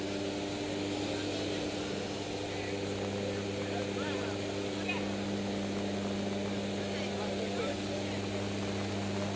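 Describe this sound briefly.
Steady drone of a propeller aircraft's engines heard from inside the cabin, a constant low hum that holds the same pitch throughout.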